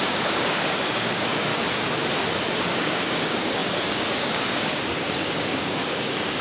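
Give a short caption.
Waterfall: the steady rush of water falling over rocks, a continuous hiss.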